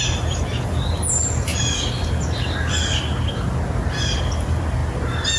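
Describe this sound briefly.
Wild birds chirping and singing, with many short, overlapping phrases of quick high notes, over a steady low background rumble.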